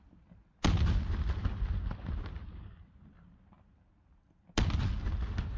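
Two aerial firework shells bursting about four seconds apart, each a sharp bang followed by a long rumbling tail that dies away over a couple of seconds.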